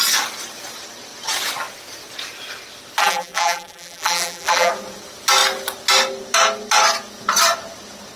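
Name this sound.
spatula on pan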